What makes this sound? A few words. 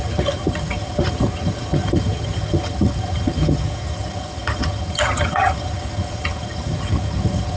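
doorbell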